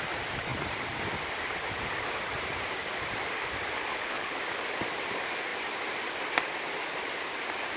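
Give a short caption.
A steady, even hiss of outdoor background noise, with a few faint sharp clicks and some soft low thumps.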